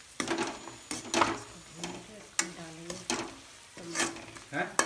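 A spatula scraping and stirring onions frying in oil in a steel kadhai, with repeated strokes about two a second from about half a second in. The oil sizzles under the strokes as the onion-and-spice tadka cooks.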